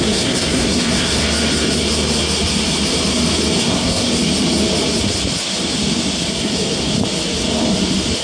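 Steady outdoor background: an even high hiss over a low rumble that fades about five and a half seconds in, with one short click near the end.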